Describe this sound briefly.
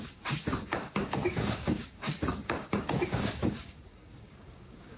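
Two cats play-fighting on bedding.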